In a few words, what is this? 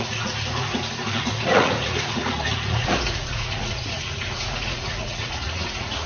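water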